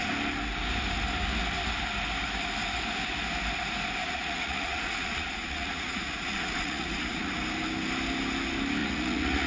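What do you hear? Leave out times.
KTM 990 Adventure's V-twin engine running steadily under a rider and passenger, mixed with heavy wind rush on the microphone.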